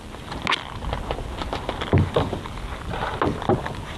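Sharp knocks and clatters on a small boat as a fishing net is hauled in and worked by hand, over a low steady background. The clearest knock comes just under a second in, with two more close together near the end.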